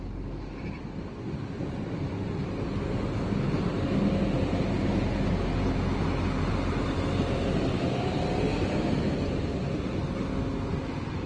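Class 175 diesel multiple unit running along the platform past the camera: engine rumble and wheels on the rails, swelling as the coaches go by and easing off near the end.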